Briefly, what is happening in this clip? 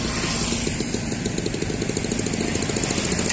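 Street traffic: cars and motorcycles passing on the road, engines running and tyres on the tarmac.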